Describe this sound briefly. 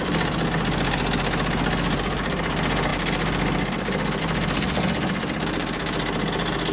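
Pullmax reciprocating metal-shaping machine running steadily, its shrinking dies rapidly working a sheet-metal flange to shrink it; a quiet, continuous mechanical chatter over a low motor hum.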